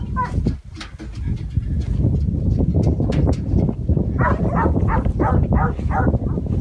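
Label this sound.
animal calls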